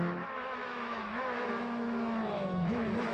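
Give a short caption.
Rally cars on a tarmac stage, several in turn, their engines revving hard, the pitch climbing and dropping over and over as they shift gears, brake and accelerate past.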